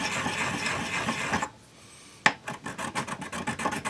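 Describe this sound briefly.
A borax cone being ground on a rough ceramic dish with a little water to make a soldering flux paste: a steady gritty rubbing.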